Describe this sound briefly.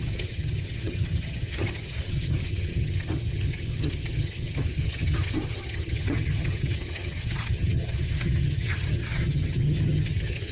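Steady high hiss and sizzle from a pan on a portable gas camping stove.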